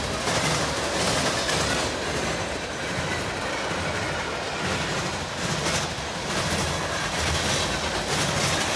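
Freight train cars rolling past close by: a steady rumble of wheels on rail, with a repeating clickety-clack as the wheels cross rail joints.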